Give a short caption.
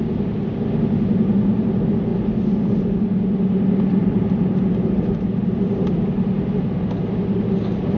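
Steady road and tyre noise inside a moving car's cabin, with a constant low hum.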